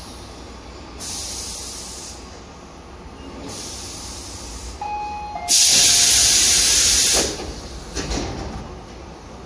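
Electric commuter train's compressed-air system venting: a sudden loud hiss of air lasting about two seconds, then a shorter one, after two softer hisses and two short beeps, over the steady low rumble of the train running.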